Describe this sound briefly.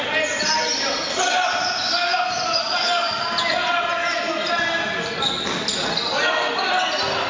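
Live basketball game sound in a reverberant sports hall: a ball bouncing on the court amid players' sneaker steps and indistinct shouts from players and the bench.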